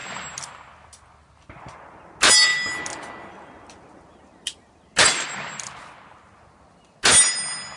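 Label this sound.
gunshots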